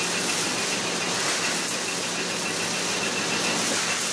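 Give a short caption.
Wire-processing factory machinery running: a steady, loud mechanical din with a low hum and a faint high whine.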